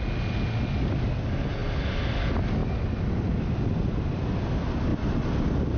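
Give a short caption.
Wind blasting across the microphone of a camera riding on a moving motorcycle: a loud, steady low rumble of buffeting that drowns out the bike itself.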